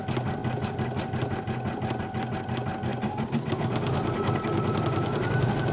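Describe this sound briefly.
Brother BP1530L embroidery machine stitching a design: a rapid, steady run of needle strokes with a whining tone that steps up and down in pitch a few times.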